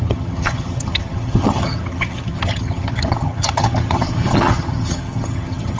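A small dog chewing banana: faint, irregular wet clicks and smacks of its mouth, the loudest about two-thirds of the way through.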